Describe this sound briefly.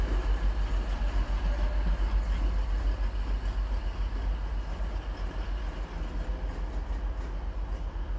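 A Class 185 diesel multiple unit runs in past the platform end, its wheels clicking over the points and rail joints.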